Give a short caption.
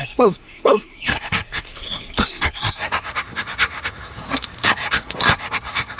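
A dog panting quickly and irregularly, with a few short pitched squeaks in between.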